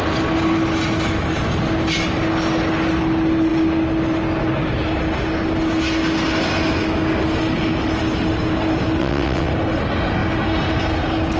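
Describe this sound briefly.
Boeing 777-200ER twin jet engines on a landing, running loudly and steadily with a rumble and a steady whine.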